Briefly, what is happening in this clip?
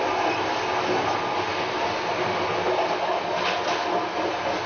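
Running noise of a moving Indian Railways passenger coach heard inside its washroom: a loud, steady rumble and rush from the wheels and track, with scattered knocks and rattles.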